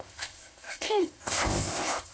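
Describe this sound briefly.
Things being handled in a fabric backpack.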